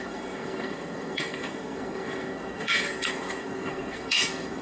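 Metal spoon and fork clinking and scraping against a plate: four sharp clinks, the loudest about four seconds in, over a faint steady hum.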